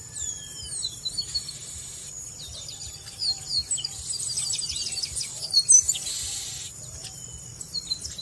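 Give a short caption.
Chestnut-capped blackbirds singing and calling: short slurred whistles overlapping with rapid, rattling trills.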